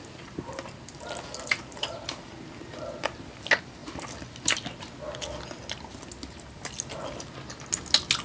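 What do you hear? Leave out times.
Close-up eating of chicken feet adobo by hand: wet chewing and biting with frequent sharp, irregular clicks and smacks as the skin is pulled from the small bones.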